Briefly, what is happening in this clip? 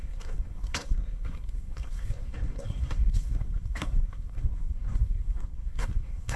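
Footsteps knocking irregularly on wooden boardwalk planks, over a steady low rumble.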